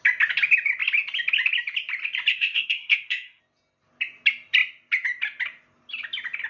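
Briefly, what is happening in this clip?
Yellow-vented bulbul singing in bursts of rapid chattering notes.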